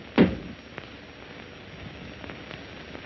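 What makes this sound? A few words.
thump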